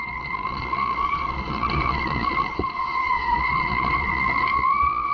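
A high, steady whistle from a kitefoil rig moving at speed over the water. Its pitch wavers slightly, over a rough rumble of wind on the microphone.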